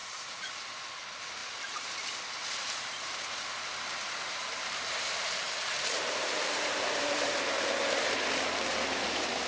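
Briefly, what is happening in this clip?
Heavy trucks driving past close by, diesel engine and tyre noise loud, with one truck's engine rising in pitch as it accelerates through the gears.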